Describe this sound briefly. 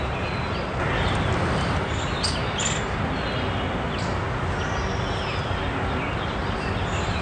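Outdoor nature ambience.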